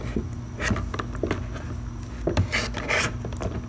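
Hands turning a clear plastic display case with a mini football helmet inside: a few short scrapes and light clicks of fingers and plastic.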